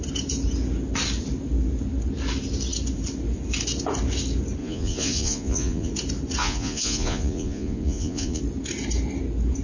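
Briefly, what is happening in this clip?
Kitchen knife cutting raw carrot, potato and green pepper in the hand.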